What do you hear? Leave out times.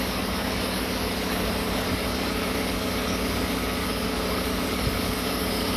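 DE10 diesel-hydraulic locomotive idling at a standstill, a steady engine hum.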